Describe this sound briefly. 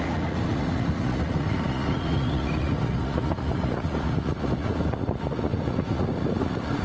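Steady road noise of a motorbike being ridden on a highway: engine, traffic and wind on the microphone blended into one continuous rush.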